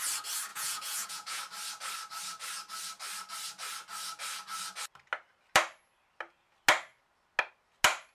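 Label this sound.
hammering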